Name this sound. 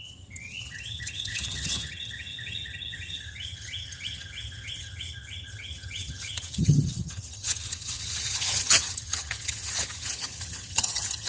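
bird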